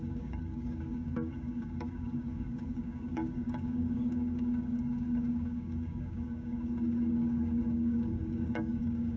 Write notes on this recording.
slight rain on the beach recorded in a short tube, (zoom h2, okm)